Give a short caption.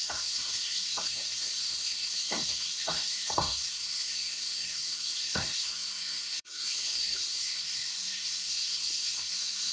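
Steady hiss of chicken karahi sizzling in an aluminium pot, with scattered light knocks and scrapes of a slotted spatula stirring the chicken against the pot.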